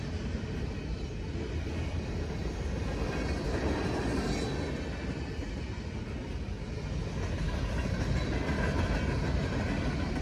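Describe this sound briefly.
Freight train rolling past close by.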